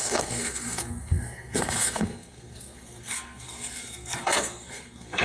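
Sharp metallic clinks and knocks, about six scattered strikes, the loudest two near the end.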